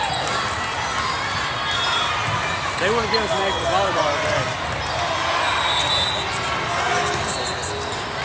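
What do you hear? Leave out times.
Indoor volleyball play: the ball struck now and then with sharp smacks, and sneakers squeaking on the court, over the steady chatter and shouts of spectators filling a large hall.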